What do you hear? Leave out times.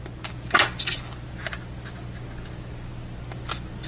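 Pages of a photo book being handled and turned by hand.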